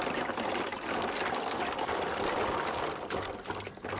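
Water pouring steadily into a basin of freshly scrubbed freshwater mussels, filling it to soak them in salt water so they purge their dirt.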